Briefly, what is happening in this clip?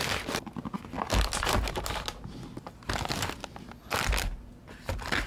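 Plastic food packaging and bags being handled while delivered groceries are unpacked.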